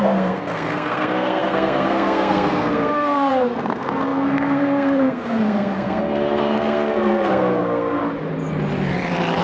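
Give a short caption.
Race car engines running hard as several cars pass one after another, their notes repeatedly dropping and rising in pitch, with no pause between cars.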